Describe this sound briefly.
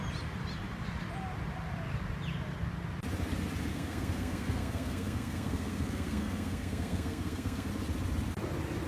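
Outdoor background noise: a steady low rumble of distant traffic with a few faint bird chirps.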